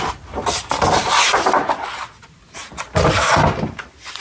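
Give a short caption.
A picture book's paper pages and cover rustling and scraping in irregular bursts as it is closed and flipped over by hand.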